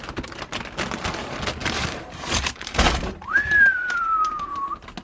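Plastic packaging bags crinkling and rustling as bagged parts are handled in a cardboard box. About three and a half seconds in, a single whistled note leaps up, then slides slowly down for just over a second.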